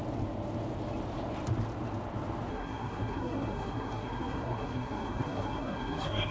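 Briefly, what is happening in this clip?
Steady road noise inside a moving vehicle at highway speed: engine and tyre rumble.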